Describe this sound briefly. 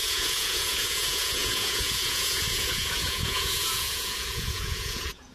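Tomato and chilli masala sizzling in a metal pot as it is stirred with a wooden spoon.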